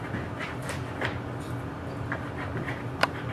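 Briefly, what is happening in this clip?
Small clicks and rustles of packing pieces being pulled off a 1/12-scale RC truck model by hand.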